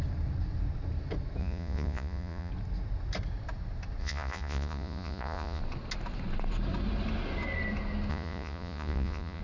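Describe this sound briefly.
Steady low road and engine rumble of a moving vehicle, heard from on board.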